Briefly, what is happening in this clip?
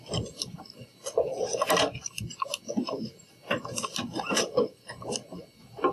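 TI-84 Plus graphing calculator being set down on a desk and its plastic keys pressed: a string of irregular small clicks and knocks.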